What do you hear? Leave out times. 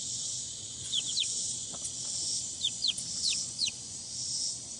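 Week-old chicks peeping.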